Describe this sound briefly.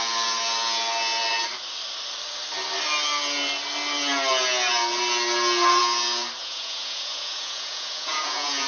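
Hitachi angle grinder cutting metal in about six passes, separated by quieter stretches. Its whine sags in pitch and climbs back as the disc bites into the metal and eases off, over a bright, gritty hiss from the cut.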